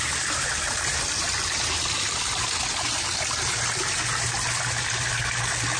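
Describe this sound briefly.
Water from a pond waterfall splashing steadily into a lined garden pond, with a low steady hum underneath.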